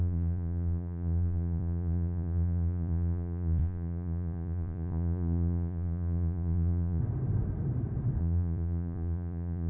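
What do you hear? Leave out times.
Road and engine noise inside a moving car's cabin: a steady low drone with no sudden events.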